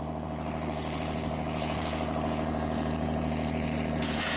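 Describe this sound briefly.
A narrow-gauge MBxd2 diesel railcar's engine running steadily and growing louder as it approaches.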